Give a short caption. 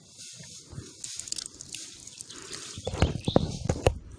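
Close, irregular crackling and rustling of dry oak leaves and bark as a hand breaks a small bracket fungus off a fallen log.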